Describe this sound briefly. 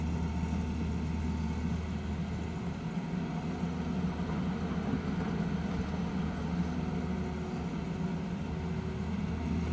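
Tata Hitachi Zaxis 220 excavator's diesel engine running steadily under hydraulic load while it moves stone. A few sharp knocks of rock against the steel bucket come through it.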